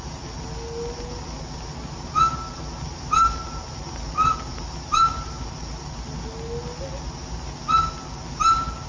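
A bird calling in short, clear whistled notes: four about a second apart, then two more near the end.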